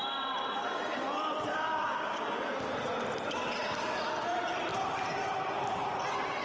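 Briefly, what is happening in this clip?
A futsal ball being kicked and bouncing on a wooden gym floor, mixed with many voices shouting from the players and spectators and echoing through a large indoor hall.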